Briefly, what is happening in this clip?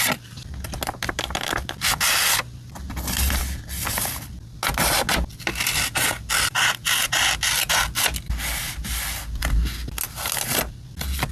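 Sheets of printed paper handled close up.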